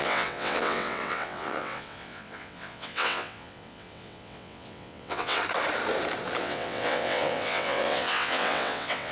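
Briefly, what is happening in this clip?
Skateboard wheels rolling over street pavement in several passes that come and go.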